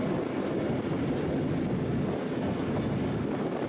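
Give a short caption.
Victorian Railways Tait 'Red Rattler' electric suburban train running along, heard from an open window on board: a steady rumble of wheels on the track.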